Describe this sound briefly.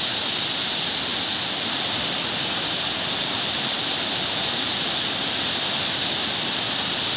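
River water spilling over the full length of a dam's weir crest and foaming down its face: a steady, unbroken rush of falling water.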